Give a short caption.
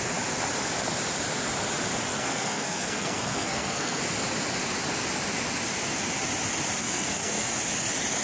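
Small woodland waterfall and stream pouring over rock ledges.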